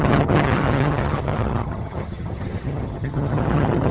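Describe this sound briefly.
Wind buffeting the microphone over the rush of water along the hull of an IMOCA 60 racing yacht sailing fast through the sea.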